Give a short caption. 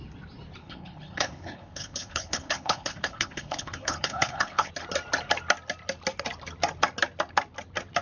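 Eggs being beaten with a fork in a stainless steel pot.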